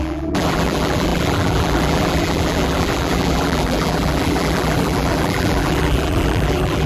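Loud, steady rushing of water, like a mountain river or waterfall, stepping up in level just under half a second in.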